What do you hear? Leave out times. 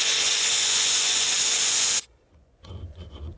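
Power grinder grinding metal, probably a copper blade collar (habaki): a steady motor hum under a loud grinding hiss, in two long stretches that each cut off abruptly. Between them and after, quieter rubbing of metal worked by hand.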